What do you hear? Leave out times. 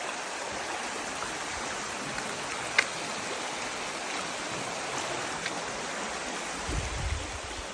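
Fast-flowing river water in flood, a steady even rushing.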